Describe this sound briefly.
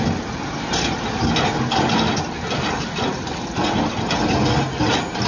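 Large Volvo crawler excavator's diesel engine running under load as its bucket digs through broken rock and loads it into a dump truck, with rocks repeatedly clattering and banging against the steel bucket and truck bed.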